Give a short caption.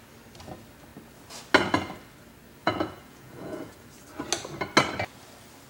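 Cookware clattering: a pot and a ceramic casserole dish knock and clink against each other and the stovetop, with a wooden spoon scraping stuffing between them.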